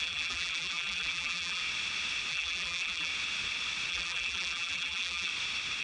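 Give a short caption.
Steady, loud rush of airflow and airplane noise picked up by a camera mounted on the wing in flight, an even hiss-like roar that does not change.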